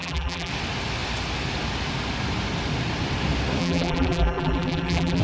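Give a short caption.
Steady rain hissing.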